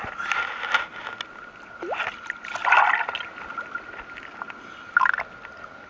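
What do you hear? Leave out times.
Sea water sloshing and splashing around a camera held at the surface by a swimmer: many short, irregular splashes over a steady high whine.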